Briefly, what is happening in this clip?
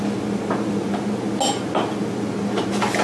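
Measuring tablespoon scooping flour from a paper flour bag and tipped into a ceramic mug: scattered light clinks and scrapes, over a steady low hum.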